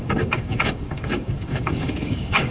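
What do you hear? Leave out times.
Scattered small metallic clicks and taps of hands and tools working the oil pump cover and its bolts into place.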